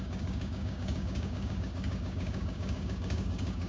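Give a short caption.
2001 Harley-Davidson Fat Boy's 88 cubic inch V-twin, fitted with a modified cam and Longshots exhaust, idling steadily.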